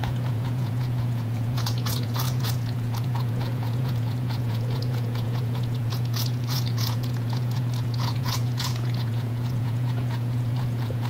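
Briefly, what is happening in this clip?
Rabbit biting and crunching into a raw cucumber.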